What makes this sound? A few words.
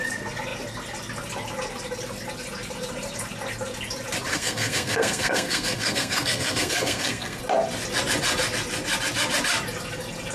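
aquarium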